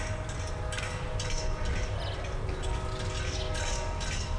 Iċ-Ċittadella, Victoria, Malta - square ambience
Pjazza Katidral, Victoria, Gozo island, afternoon ambience on cathedral square
(SD702, DPA4060)